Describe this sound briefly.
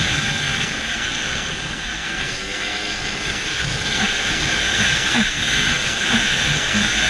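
Arctic Cat snowmobile running steadily at trail speed, engine and track noise mixed with wind rush.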